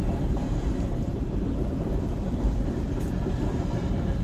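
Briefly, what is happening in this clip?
Freight train cars rolling past a grade crossing, heard from inside a stopped car as a steady low rumble.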